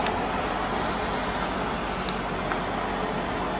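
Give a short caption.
Steady road-traffic and vehicle engine noise: an even rush with a low engine hum underneath, unchanging in level.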